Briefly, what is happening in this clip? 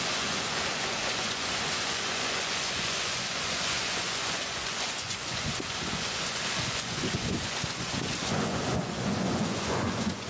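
Heavy wind-driven rain pouring down in a summer thunderstorm, a steady loud hiss.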